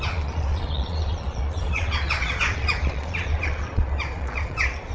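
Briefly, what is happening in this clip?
Dawn chorus of wild birds singing and calling over a steady low rumble.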